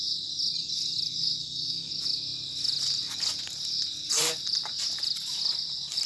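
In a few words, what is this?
insects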